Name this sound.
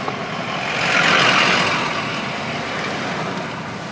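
car horn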